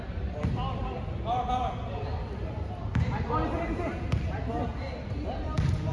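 A basketball bouncing hard on an indoor court, about four sharp separate bounces, the loudest one about two and a half seconds in and another just before the end. Players' voices and shouts sound in between.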